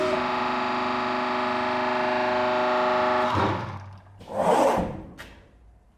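A 40-ton hydraulic press's pump unit runs with a steady hum while the ram retracts upward, then stops about three and a half seconds in. A short hiss and a single click follow.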